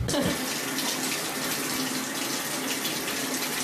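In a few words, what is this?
running water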